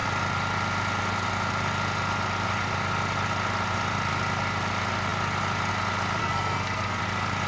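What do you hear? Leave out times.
An engine idling steadily.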